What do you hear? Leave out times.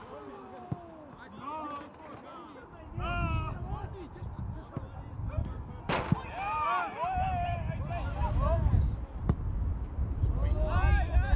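Footballs being kicked on a training pitch.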